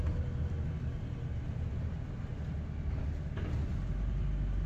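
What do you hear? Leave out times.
Diesel double-decker bus, a Wright StreetDeck, heard from inside on the upper deck while driving: a heavy low engine drone that slowly gets quieter.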